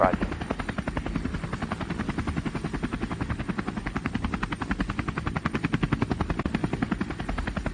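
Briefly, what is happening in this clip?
DJI Phantom quadcopter's motors and propellers buzzing steadily in flight, a fast, even pulsing.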